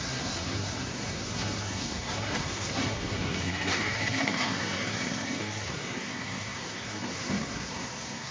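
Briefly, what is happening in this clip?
Water spraying from a washer hose onto a van's wheel and body, a steady hiss over a low, steady machine hum.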